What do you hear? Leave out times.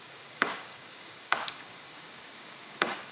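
Wooden mallet knocking on timber poles.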